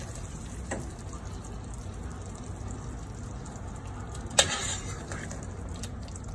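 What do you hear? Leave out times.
Metal spoon stirring a thick pork and chili stew in a stainless steel pot, with occasional sharp clinks of the spoon against the pot, about six in all, over a steady low hum.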